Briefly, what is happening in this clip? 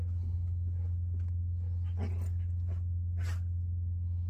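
Chocolate Labrador retriever letting out a few short whines and grumbles while flopping around on a bed.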